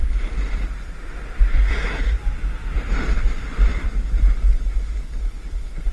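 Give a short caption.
Wind buffeting a moving camera's microphone in a steady low rumble, over the hiss and scrape of skis running and carving on groomed snow, which rises and falls through the turns.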